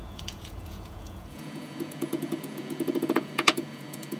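Stone hand-muller on a flat sil batta grinding stone crushing garlic with salt and red chili: a low rubbing sound at first, then from about one and a half seconds in, rapid repeated knocks of stone on stone as the garlic is pounded into a paste.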